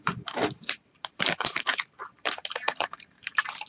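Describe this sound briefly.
Hands fitting the metal cover back onto a gutted 2.5-inch laptop hard drive: a run of irregular small clicks, taps and crinkles as the casing parts are handled and pressed together.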